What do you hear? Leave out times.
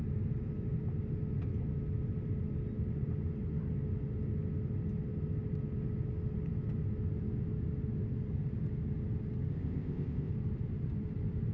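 Steady cabin noise of a Boeing 787-8 in flight: a loud, even rumble of its GEnx engines and the airflow, with a constant mid-pitched hum running through it.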